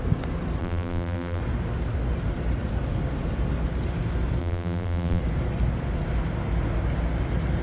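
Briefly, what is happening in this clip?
Steady low mechanical rumble, even throughout, with no distinct events.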